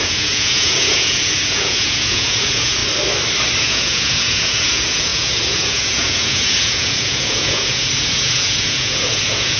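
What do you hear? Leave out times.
Compressed-air gravity-feed paint spray gun hissing steadily as it sprays paint onto a car door panel.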